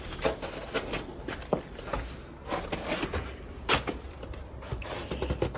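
Footsteps crunching irregularly over old, crusty snow and debris.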